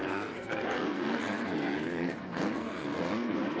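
Motocross bike engines revving up and down as riders race over the track, their pitch rising and falling repeatedly.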